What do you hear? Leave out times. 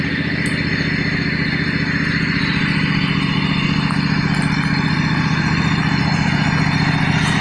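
Engine of a Craftsman riding lawn tractor converted to a half-track, running steadily.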